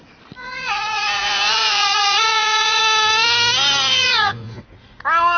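Black-and-white cat meowing, one long drawn-out meow of about four seconds held at a steady pitch, then a second, shorter meow near the end.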